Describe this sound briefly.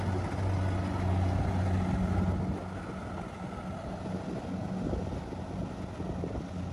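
Tracked rice combine harvester running while it cuts and threshes rice.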